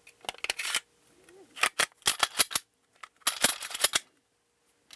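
Glock 34 Gen 4 pistol's slide being fitted back onto the polymer frame: a run of sharp metallic clicks and snaps in four short clusters as the slide goes onto the rails and is worked.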